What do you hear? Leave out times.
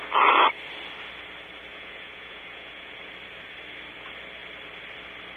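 Barn owls in the nest cavity giving harsh hissing screeches.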